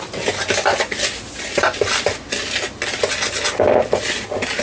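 A metal utensil stirring a dry flour mix in a plastic bowl, clicking and scraping against the bowl's side at irregular moments, with a louder cluster of scrapes about four seconds in.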